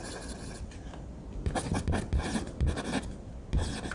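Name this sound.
pencil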